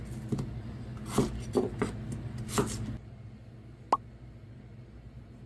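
Knife chopping a slimy vegetable on a cutting board, five uneven chops in the first three seconds. About four seconds in there is a single sharp click, louder than the chops.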